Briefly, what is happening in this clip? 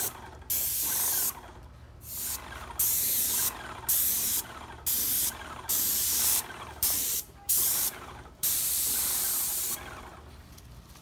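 Graco Magnum X5 airless paint sprayer spraying stain.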